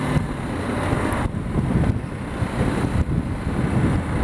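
BMW G 310 GS's single-cylinder engine running as the motorcycle rides along at town speed, mixed with wind noise on the microphone.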